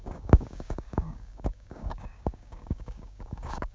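Irregular light taps and clicks, about eight of them unevenly spaced, the loudest about half a second in, from fingertips tapping and handling a smartphone's touchscreen.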